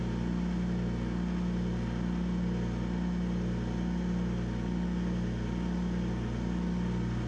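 Small wood lathe motor running with a steady hum as a cloth buffs wax off a spinning pen barrel. The hum stops with a sharp click near the end.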